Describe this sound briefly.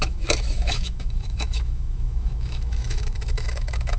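Scissors cutting paper in a run of separate snips, with paper rustling and being handled between the cuts.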